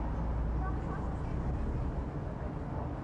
Berlin: Vermessungspunkt Friedelstraße / Maybachufer - Klangvermessung Kreuzkölln ::: 30.11.2011 ::: 16:20
Berlin, Germany, 30 November 2011